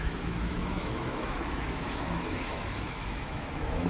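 Steady city street traffic noise: cars running and passing on a wet road, with a continuous low rumble.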